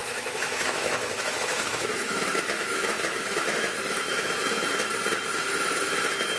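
Electric hand mixer running steadily, its beaters whisking eggs and sugar in a plastic bowl to make them frothy.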